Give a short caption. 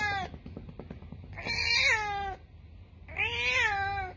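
White domestic cat meowing loudly and repeatedly: eight calls. The first is drawn out.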